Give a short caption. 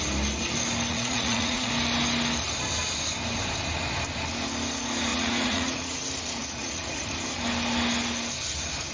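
Homemade wood lathe spinning a wooden blank while a hand-held chisel cuts into it, a steady hiss of shavings coming off. A low hum comes and goes in stretches underneath.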